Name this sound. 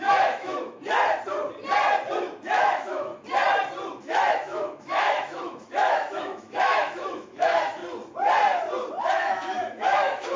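crowd chanting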